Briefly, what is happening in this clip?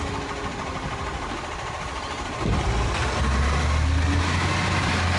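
Side-loading recycling garbage truck approaching and pulling up: its diesel engine running and rising in pulls.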